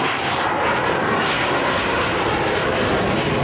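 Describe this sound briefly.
Grumman F-14 Tomcat's twin jet engines on a slow, low pass with gear down and wings swept forward.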